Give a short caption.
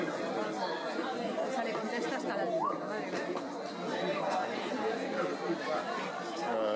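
Spectators' overlapping chatter: several voices talking at once at a steady level, none of them clear enough to follow.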